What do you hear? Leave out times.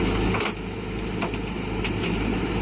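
Hitachi hydraulic excavator's diesel engine running under hydraulic load, its note changing several times.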